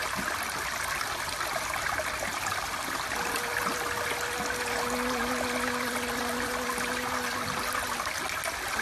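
Steady rushing noise like running water, with a honeybee's wing buzz humming in and out as a low steady drone. Two short clicks sound a little after seven and a half seconds in.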